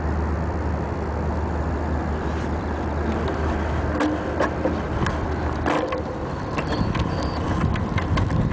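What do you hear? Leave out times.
Wind buffeting and road rumble on a bicycle-mounted camera while riding.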